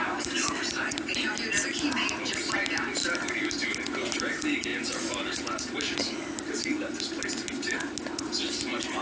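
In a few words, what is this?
phone keyboard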